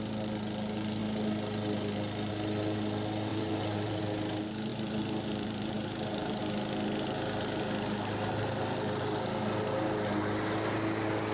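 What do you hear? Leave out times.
Honda HR194 walk-behind mower engine running steadily while cutting grass, its carburetor freshly repaired so it stays running off choke.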